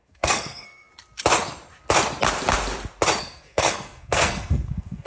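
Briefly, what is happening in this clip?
A string of about twenty gunshots at uneven spacing, some in quick pairs, as a shooter works through a 3-gun stage.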